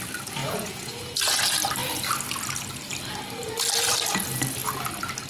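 Liquid sloshing and splashing as a ladle stirs chicken and vegetables in water in a metal pot. It comes in two sharp bursts about two and a half seconds apart.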